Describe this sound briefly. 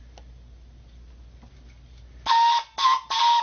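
Small compressed-air horn sounding a single high tone in short, broken blasts.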